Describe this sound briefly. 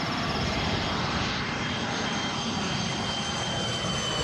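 A high steady buzz.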